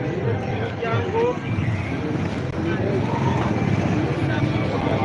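Busy street-market ambience: several people talking in the background over the running of a motor vehicle.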